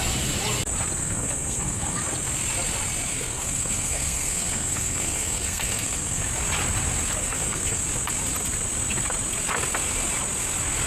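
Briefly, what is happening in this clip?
Scrubbing of a soapy car engine bay with a wash mitt and brush, with scattered light clicks and knocks against its plastic and metal parts.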